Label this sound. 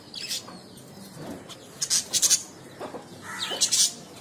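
bathing bird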